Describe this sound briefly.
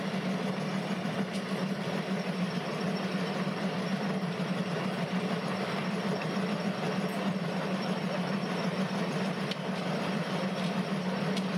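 Class 03 diesel shunter D2133's Gardner eight-cylinder engine idling steadily while the locomotive stands still.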